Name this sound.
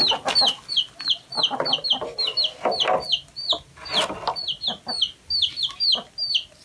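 bird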